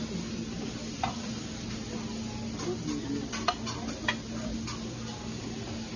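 Metal serving tongs clicking against steel food pans and plates: several sharp clicks, mostly in the middle, over a steady low background hum.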